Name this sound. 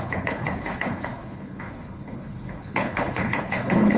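knife chopping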